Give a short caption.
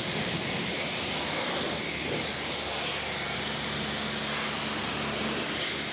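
Pressure washer spraying a jet of water onto a car's wheel and tyre.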